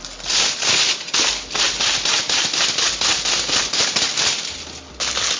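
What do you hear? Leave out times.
Aluminium hair foil crinkling and rustling as it is handled and folded around hair sections, a dense run of quick crackles that comes and goes in stretches.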